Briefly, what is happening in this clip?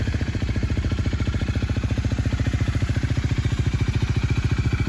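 Honda Rebel 250's single-cylinder engine running steadily through an Over Racing aftermarket exhaust.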